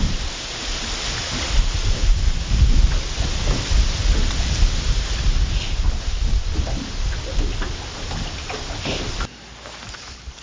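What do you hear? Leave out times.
Wind buffeting the microphone in low, uneven gusts.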